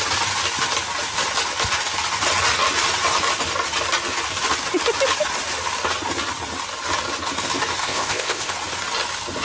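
A pair of carriage horses clip-clopping at a walk on a dirt path, with the carriage wheels rolling along behind them.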